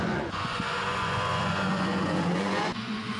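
Ski-Doo MX Z X-RS snowmobile's 800cc E-TEC two-stroke engine revving up and down with the throttle while riding. About three seconds in it switches abruptly to a steadier engine note.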